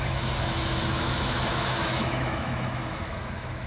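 SA133 diesel railcar running past, a steady engine drone under a hiss that stops sharply about two seconds in.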